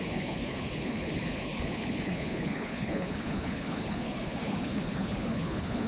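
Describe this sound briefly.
A cold lahar, a volcanic mudflow of water, sand and rock, rushing by as a steady, unbroken wash of moving water.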